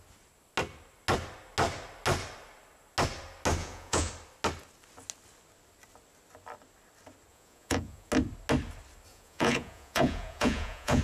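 Hammer driving nails into wooden wall boards: sharp strikes about two a second, in two runs with a pause of a couple of seconds between them.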